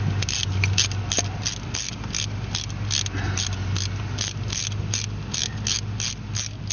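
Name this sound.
ratchet wrench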